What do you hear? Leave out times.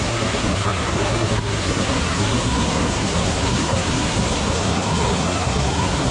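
Waterfall and fast-flowing stream water rushing over rocks: a loud, steady noise.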